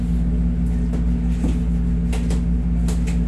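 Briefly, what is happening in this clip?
Steady low hum of a window air conditioner.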